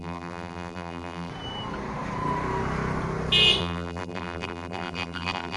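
Motorcycle engine running as it passes close by on the street, with a short horn toot about three and a half seconds in.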